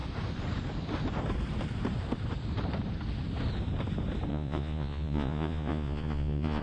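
Steady, heavy wind buffeting on a camera microphone, mixed with rushing water and spray from a windsurf board planing over choppy sea.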